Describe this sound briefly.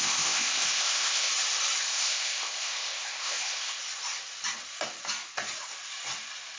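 Spiced onion, ginger-garlic and tomato purée masala sizzling in hot mustard oil in a frying pan as it is stirred and fried down.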